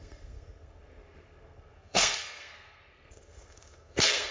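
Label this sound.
rifle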